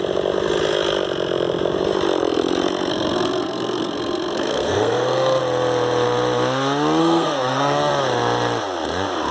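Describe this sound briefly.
Stihl two-stroke chainsaw cutting into a log, its engine speed rising and dropping back several times as it is throttled into the cut and eased off.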